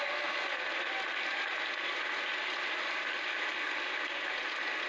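A large congregation applauding steadily in a big hall, with a few voices faintly mixed in near the start.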